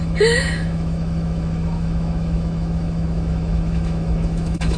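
Car engine idling, a steady low hum with a rumble beneath, heard from inside the cabin. A single click near the end.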